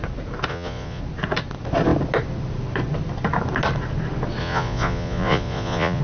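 Irregular small clicks and taps of an 18650 lithium-ion cell being handled and seated in a plastic sliding battery holder, with the sharpest knocks about two and a half and three and a half seconds in.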